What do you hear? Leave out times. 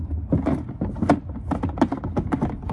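Hard plastic parts of a chicken feeder clicking and knocking as they are handled.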